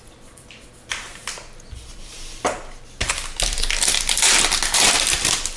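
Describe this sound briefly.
Foil trading-card pack wrappers being torn open and crinkled by hand, in repeated bursts of crackly rustling with short lulls between them.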